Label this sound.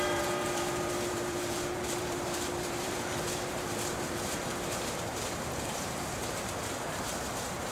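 church bell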